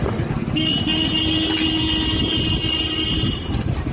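A horn sounds one steady held note for nearly three seconds, starting about a second in and cutting off abruptly, over a steady low rumble.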